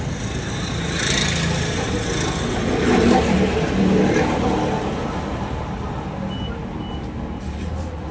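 A road vehicle passing close by, its sound rising over a couple of seconds and fading away, over a steady low hum of traffic. Two short high beeps near the end.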